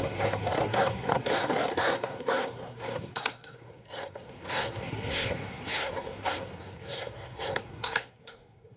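Chisel cutting a spinning wooden spindle on a bow lathe: a rhythmic rasping scrape at about two strokes a second as the bow drives the work back and forth. It stops briefly near the end, then starts again.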